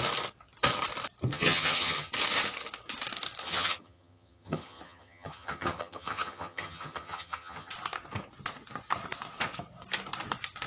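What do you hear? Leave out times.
Plastic model kit packaging handled by hand: clear plastic bags of parts runners crinkling, paper instruction booklet rustling and cardboard box shuffled, in irregular bursts.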